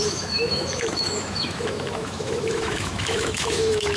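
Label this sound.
pigeon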